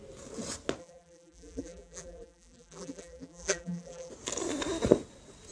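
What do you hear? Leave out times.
Small handling sounds of slime and plastic tubs: scattered soft clicks and rustles.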